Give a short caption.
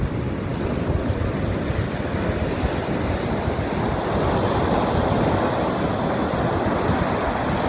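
Ocean surf breaking and washing up a sandy beach.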